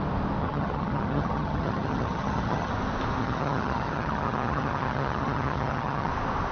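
Steady street traffic: passing cars' engines and tyre noise with a low engine hum underneath.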